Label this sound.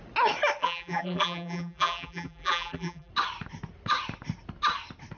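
baby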